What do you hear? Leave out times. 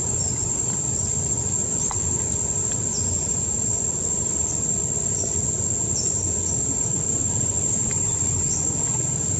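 Steady high-pitched drone of insects, with scattered short falling chirps over a low background rumble.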